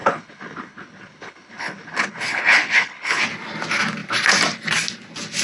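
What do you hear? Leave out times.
Hands handling cardstock: paper rubbing and sliding against paper and the tabletop as glued pieces are pressed flat, with irregular scratchy rustles and small taps.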